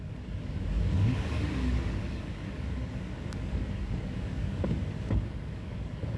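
Chrysler 3.6L V6 engine, its speed rising briefly about a second in and then settling to a steady idle. A sharp click about five seconds in.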